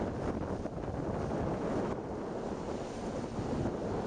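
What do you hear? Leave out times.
Strong wind buffeting the camera microphone: a loud, steady rushing noise without a break.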